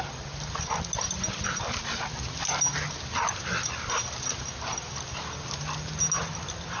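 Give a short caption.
Two dogs play-fighting: long, low growls that rise and fall in pitch, with scattered sharp clacks from their scuffling now and then.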